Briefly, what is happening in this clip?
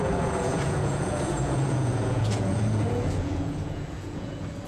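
Electric tram running, heard from inside the passenger cabin.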